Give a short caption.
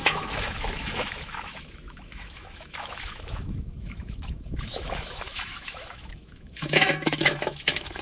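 Shallow river water splashing as a hooked fish thrashes on the line.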